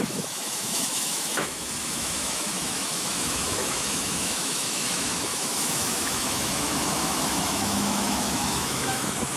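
Steady hiss of steam escaping from a standing steam locomotive, with a couple of short knocks in the first two seconds.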